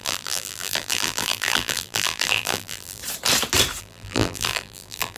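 A deck of oracle cards being shuffled by hand: a quick, irregular run of light card-on-card clicks and flicks, with a brief pause about four seconds in.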